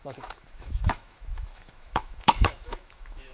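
A basketball knocking against the hoop and bouncing on a concrete driveway after a made jump shot: a few sharp separate thuds, the loudest near two and a half seconds in.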